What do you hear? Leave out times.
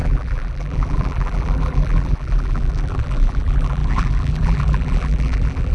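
Wind buffeting the microphone: a constant rushing noise with heavy low rumble.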